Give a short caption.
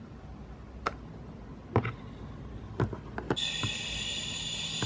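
Light clicks and knocks of plastic toy eggs being handled and set down in a plastic toy frying pan.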